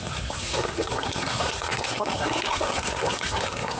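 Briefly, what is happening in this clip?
Water splashing and sloshing as a tightly packed crowd of koi churn at the pond's surface.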